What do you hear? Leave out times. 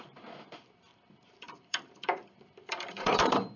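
Light taps and knocks on wood.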